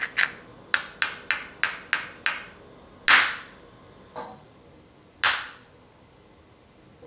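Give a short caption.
Metal spoon tapping on the hard caramelized sugar top of a crème brûlée in a ceramic ramekin.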